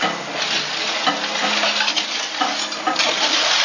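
Long-handled rakes dragging and spreading gravel on a shallow stream bed, with stones scraping and clattering under rushing water. It gets louder about three seconds in.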